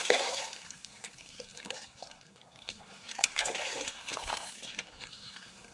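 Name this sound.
fish splash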